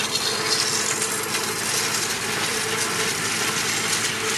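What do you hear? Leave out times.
An Ursus tractor's diesel engine runs steadily under load while it drives a rotary hay mower through standing grass. The sound begins a moment in, after a brief silence.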